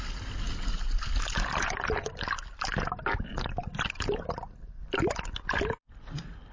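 Water splashing and gurgling around the camera as a freediver dives under from the surface: a rush of noise, then a dense run of sharp splashes and bubbly gulps, quieter near the end once under water.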